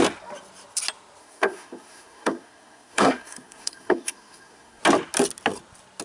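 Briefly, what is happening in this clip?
A large flat-ground ESEE Junglas knife chopping into a hard knot in a 2x2 board to break it out: about twenty sharp wooden chops at an uneven pace, some in quick pairs, with splintering.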